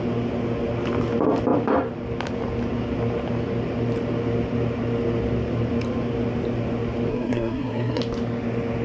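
A quick cluster of three or four clunks as a glass food container is set down on a wooden table, over a steady hum. A few faint crinkles of the plastic snack bag being handled follow.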